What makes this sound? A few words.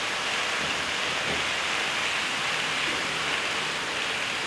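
model train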